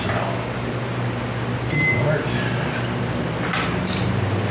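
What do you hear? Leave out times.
Steady low electrical hum of an appliance running.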